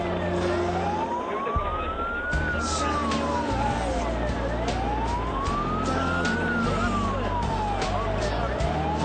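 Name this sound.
siren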